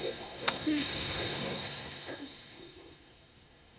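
Steam hissing from a small steam locomotive, with faint voices beneath, fading away about two and a half seconds in.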